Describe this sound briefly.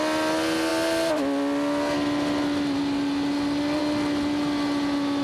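Suzuki GSX-R1000's inline-four engine running hard at high revs.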